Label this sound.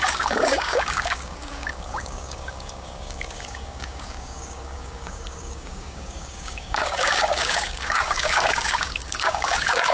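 water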